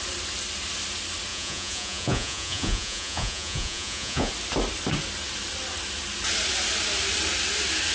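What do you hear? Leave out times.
Cubed pork sizzling in a wok over a gas flame as its fat starts to render out.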